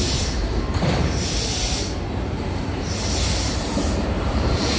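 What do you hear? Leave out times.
Trackside hiss and low rumble with a few faint knocks, from an electric commuter train still far off and approaching along the tracks.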